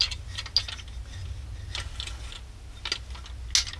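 Scattered light clicks and taps from a hard plastic paint edger being handled and turned over on a worktop, with one sharper click near the end.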